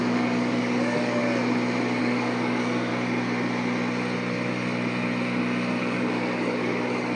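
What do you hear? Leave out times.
Stihl leaf blower engine driving a jet canoe: idling.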